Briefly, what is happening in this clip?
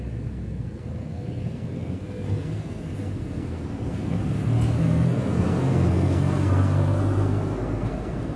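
Engine rumble of motor traffic on the road.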